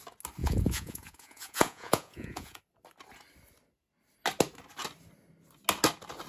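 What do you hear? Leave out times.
Plastic DVD case handled on a wooden table: groups of sharp clicks and knocks as it is set down, turned and snapped open.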